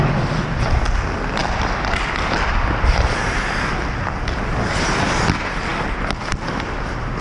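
Ice hockey skates scraping and carving on the rink ice, with wind noise on the helmet camera's microphone as the player skates. A few sharp clacks of sticks and puck, two close together near the middle.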